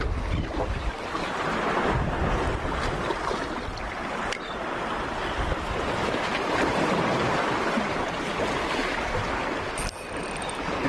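Small sea waves washing and splashing against shoreline rocks, with wind buffeting the microphone.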